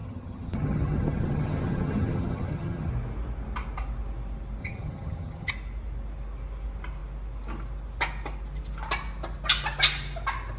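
Baby monkey giving short, sharp squeaks, a few at first, then coming thick and fast and louder near the end, over a low steady hum.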